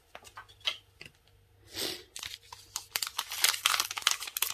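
A few soft taps and a swish as trading cards are handled, then from about three seconds in the crinkling and tearing of a Topps Match Attax card pack's crimped wrapper being ripped open.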